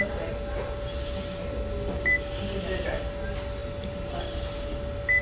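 Office copier touchscreen beeping at key presses: three short high beeps, a few seconds apart, over a steady hum.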